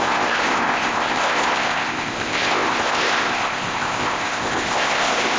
Blvd. Mohamed VI, Tanger, Morocco - الشاطئ البلدي (Plage municipale)
People enjoy walking and gathering in the evening along the beach, الشاطئ البلدي (Plage municipale)
(Zoom H5)
Tanger-Tétouan-Al Hoceima ⵟⴰⵏⵊ-ⵟⵉⵜⴰⵡⵉⵏ-ⵍⵃⵓⵙⵉⵎⴰ طنجة-تطوان-الحسيمة, Maroc, January 2020